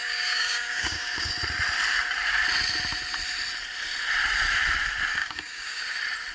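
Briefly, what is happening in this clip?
Skis hissing and scraping over packed snow, swelling and easing with each turn, with wind noise on the microphone.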